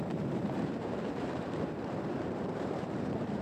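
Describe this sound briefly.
Steady wind rush on the microphone with road and engine noise from a vehicle driving along a highway.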